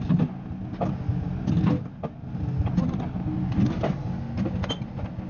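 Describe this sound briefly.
Compact excavator's diesel engine running steadily under hydraulic load while it hoists itself onto a small wheeled trailer, with repeated sharp metal clanks and knocks from the tracks, blade and bucket.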